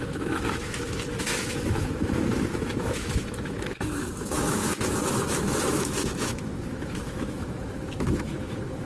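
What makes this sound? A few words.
tissue paper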